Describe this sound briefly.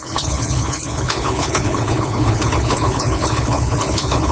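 Kitchen tap running a thin stream into a stainless steel sink: a steady splashing hiss over a low rumble, with scattered small clicks.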